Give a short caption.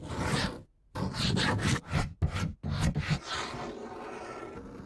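Pen scratching and scribbling across paper in a run of quick, uneven strokes, broken by short pauses.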